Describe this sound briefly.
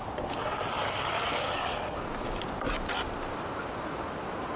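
Scraping of a plastic spreader working a glaze coat across a wooden countertop, in two stretches.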